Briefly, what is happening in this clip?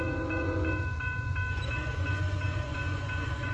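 Railroad grade-crossing bell ringing in rapid, even strokes as a diesel locomotive's air horn sounds for the crossing.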